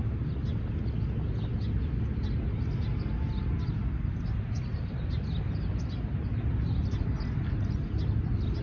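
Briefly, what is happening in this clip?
Small birds chirping in many short, high calls throughout, over a steady low rumble.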